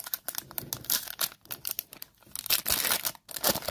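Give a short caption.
Plastic wrapper of a 2020-21 NBA Hoops trading-card pack being torn open and crinkled by hand.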